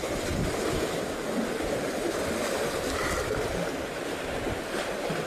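Sea waves washing against concrete breakwater blocks, a steady surging wash with wind buffeting the microphone.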